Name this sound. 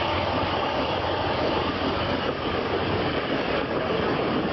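passenger train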